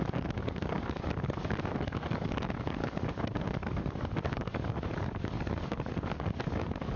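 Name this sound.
breaking ice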